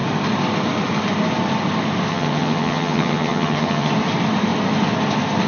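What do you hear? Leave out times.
John Deere 7720 Turbo combine harvesting corn: its diesel engine and threshing machinery run with a constant drone and a few steady tones.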